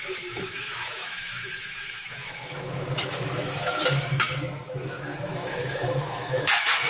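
Cauliflower-and-potato curry in a kadai on the boil, a steady bubbling hiss. In the second half, a few sharp metal clinks.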